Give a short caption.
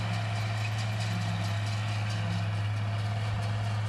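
International 1256 tractor's six-cylinder diesel engine running steadily under load while it drives a New Holland 790 forage chopper picking up and chopping windrowed hay, a constant low mechanical hum.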